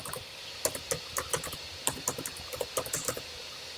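Typing on a computer keyboard: a faint, irregular run of key clicks.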